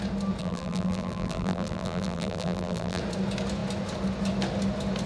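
A steady low hum under fast, even clicking, about five or six clicks a second: a rhythmic mechanical-sounding clatter.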